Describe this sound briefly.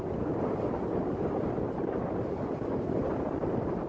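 Steady rush of wind and water aboard a moving boat on open water, with wind on the microphone.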